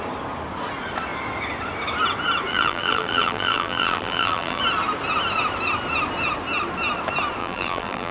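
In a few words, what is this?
geese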